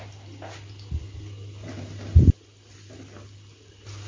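Chopped onions sizzling faintly in hot ghee in a non-stick wok, stirred with a spatula near the end. Two low thumps come through, a small one about a second in and a louder one about two and a half seconds in.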